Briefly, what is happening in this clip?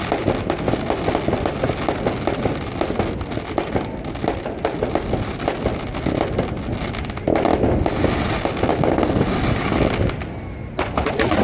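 Fireworks display.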